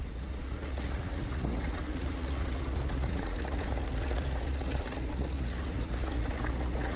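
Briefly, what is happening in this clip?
Wind buffeting the microphone of a mountain bike rider's camera while riding a trail, a steady rush with riding noise underneath.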